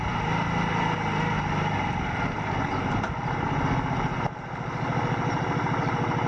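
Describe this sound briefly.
Honda Shadow 125's small V-twin engine running while riding, with a steady rushing noise; the engine note changes pitch several times.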